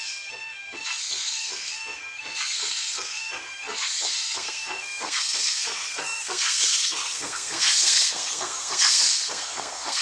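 BR Standard Class 9F steam locomotive 92203 Black Prince passing slowly, its exhaust beating about three times a second while steam hisses from the cylinders in bursts that grow louder towards the end. Over the first two-thirds the level crossing's two-tone warning alarm warbles steadily, then it is lost under the locomotive.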